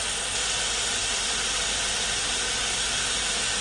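Air-over-hydraulic car lift, converted into a lift table, lowering: air escaping from it in a steady, loud hiss.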